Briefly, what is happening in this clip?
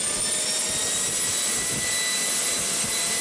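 AiResearch Garrett GTP70-9 gas-turbine APU running with a high turbine whine made of several tones.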